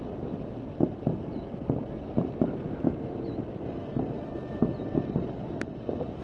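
New Year's fireworks going off from the Space Needle: a quick, irregular string of bangs, about two a second.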